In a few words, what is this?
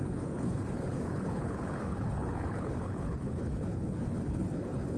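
helicopter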